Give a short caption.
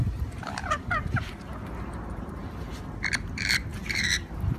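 Rainbow lorikeets giving short, shrill screeches and chatters in three bunches.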